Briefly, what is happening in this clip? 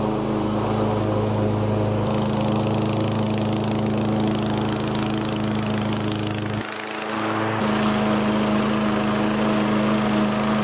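Toro Recycler 22-inch walk-behind mower's petrol engine running steadily at full throttle while cutting tall grass.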